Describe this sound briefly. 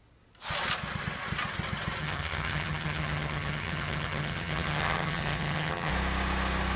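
A few clicks.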